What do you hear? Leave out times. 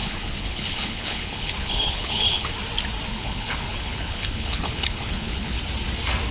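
Steady hiss of a high-pressure water jet spraying a motorcycle's body and wheel, with a low steady hum beneath it.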